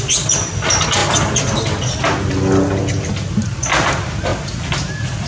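Young macaque monkeys squeaking in short high chirps, with a lower drawn-out call a couple of seconds in and a sharp click near four seconds, over a steady low background hum.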